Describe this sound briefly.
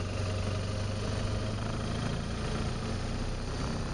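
BMW R1200 GS flat-twin engine running under way, mixed with steady wind and road noise on the bike-mounted camera's microphone.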